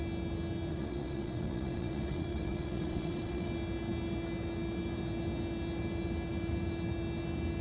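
Steady drone of a Douglas DC-3 in flight heard from inside the cockpit, with one engine running and an even hum over a low rumble. The left engine is shut down and its propeller feathered, so the aircraft is flying on the right engine alone.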